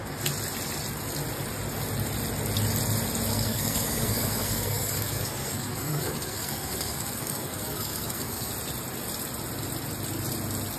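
Kitchen faucet's sprayer running a steady stream of water over cooked ramen noodles in a stainless-steel colander in a stainless-steel sink, rinsing them after draining, with an even hiss and patter of water.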